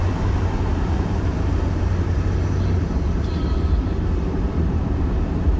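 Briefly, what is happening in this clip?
Car cabin road noise at highway speed: a steady low rumble of engine and tyres.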